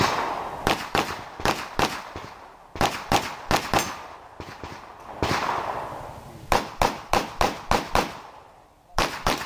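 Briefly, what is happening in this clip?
Pistol shots fired in quick strings of several rapid cracks.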